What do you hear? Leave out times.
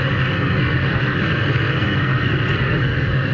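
Race engines running and revving steadily, their pitch wavering up and down throughout.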